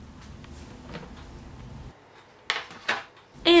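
Two short, sharp plastic clacks about half a second apart, a little before the end: the clear plastic tray of a food dehydrator being taken hold of and turned by hand. Before them there is only faint room noise.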